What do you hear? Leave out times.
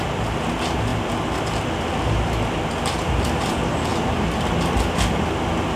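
Steady rushing background noise with a few faint, scattered plastic clicks from an Eastsheen 5x5 cube being turned in the hands.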